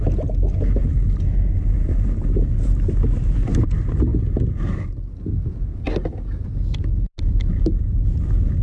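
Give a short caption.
Wind rumbling on the microphone over water lapping at a kayak hull, with scattered knocks and splashes as a hooked mulloway (jewfish) is landed with a lip grip.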